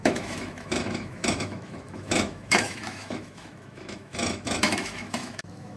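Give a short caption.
A flat metal spatula scraping and knocking against the inside of a stainless steel pot in irregular strokes as whole potatoes are turned in thick gravy.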